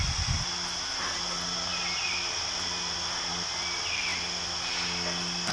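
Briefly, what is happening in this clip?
Crickets and other insects trilling in a steady, unbroken chorus.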